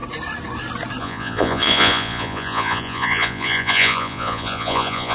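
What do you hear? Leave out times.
Wire whisk stirring cake batter in a bowl, as flour is whisked into the wet mix, with the wires clinking against the bowl now and then.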